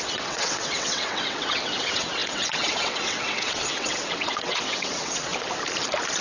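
Outdoor background noise with many faint, irregular light clicks and ticks scattered through it.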